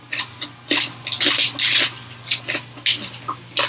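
A person chewing food close to the microphone: short wet smacks and clicks at an irregular pace.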